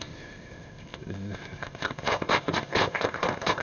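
A small group of people clapping, sparse and irregular, beginning about halfway through.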